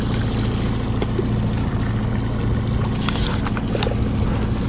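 Small Mercury outboard kicker motor running steadily while trolling, a constant low drone. A few light clicks about three and a half to four seconds in.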